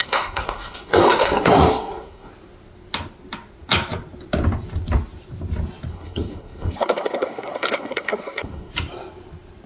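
Hand screwdriver and plastic pressure-washer parts clicking and knocking as screws are worked out and a handle piece is taken off. A louder clatter comes about a second in, and a quick run of small clicks near the eight-second mark.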